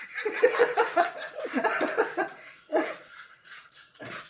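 A man laughing in a quick run of short bursts for about two seconds, then two shorter bursts of laughter.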